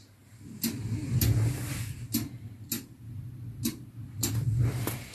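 A Meccano model clock with a Warbey-designed Riefler escapement ticking, the ticks coming in tick-tock pairs about every one and a half seconds, over a low background rumble.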